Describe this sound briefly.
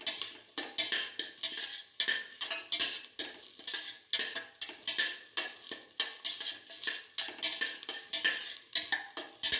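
Sliced onion, shallots and ginger sizzling in oil in a stainless steel pan, stirred without pause.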